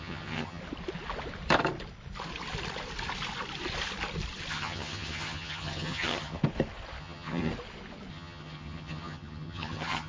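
Shallow seawater sloshing and splashing, with scattered knocks and clicks over a low steady hum.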